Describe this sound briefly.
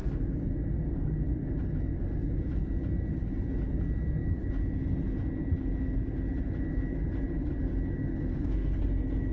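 Jet airliner cabin noise from a window seat beside the wing turbofan: a steady loud engine rumble with a whine.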